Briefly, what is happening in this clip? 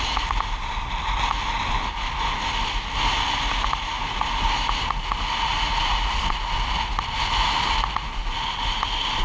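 Windsurf board planing through choppy water in strong wind, a steady rush of wind and water on a boom-mounted camera's microphone, with frequent sharp slaps from the chop.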